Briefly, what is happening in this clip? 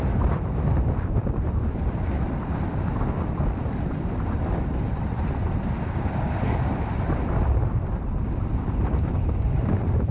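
Loud rush of wind buffeting the microphone of a bicycle descending fast downhill, a steady low rumble.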